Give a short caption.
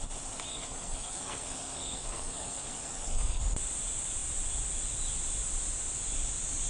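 Outdoor summer ambience: a steady, high-pitched insect buzz, with wind rumbling on the microphone.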